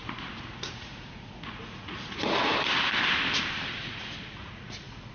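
Tennis balls being struck and bouncing in an indoor tennis hall: a few scattered sharp pops, then a louder impact about two seconds in followed by a noisy rush lasting about a second and a half.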